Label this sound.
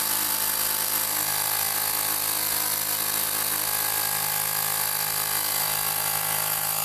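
air compressor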